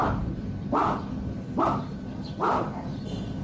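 A dog barking, five barks a little under a second apart, stopping about two and a half seconds in.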